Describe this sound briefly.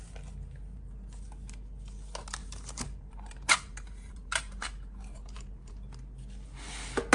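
Clear plastic wrappers crinkling and rustling as they are handled, in irregular bursts.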